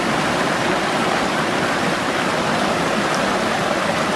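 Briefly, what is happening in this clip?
River water pouring over a low weir into churning whitewater, making a steady, even rushing noise with little deep rumble.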